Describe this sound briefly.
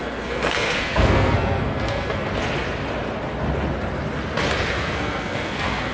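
Ice hockey play on a rink: skate blades scraping the ice in short hissing bursts.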